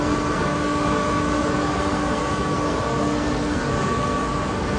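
Steady droning ambience with a constant machine-like hum in it.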